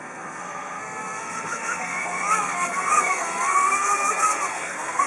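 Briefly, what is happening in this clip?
High-pitched whine of an RC mono speedboat's brushless motor on a 3S LiPo as the boat runs past at speed.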